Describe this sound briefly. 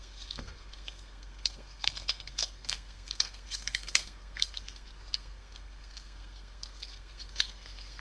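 Hand-held circuit board and its battery lead being handled close up: scattered light clicks and rustles, thickest in the first two-thirds, with a last click later on.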